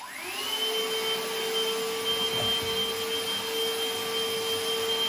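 ILIFE G100 cordless handheld vacuum switched on: its motor spins up over about a second, then runs at a steady high whine with a rush of airflow.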